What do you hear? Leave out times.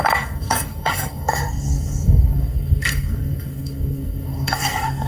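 Chef's knife clinking against a stainless steel bowl and tapping and scraping on a wooden cutting board as diced garlic is scraped into the bowl: a few sharp clicks.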